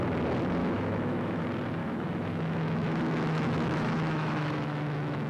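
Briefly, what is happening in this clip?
Twin-engine B-26 Marauder bombers taking off, their Pratt & Whitney R-2800 radial engines running at full power in a steady roar.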